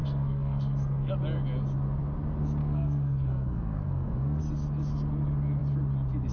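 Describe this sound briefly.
Nissan 350Z's 3.5-litre V6 heard from inside the cabin under way, a steady engine note that climbs slowly with speed.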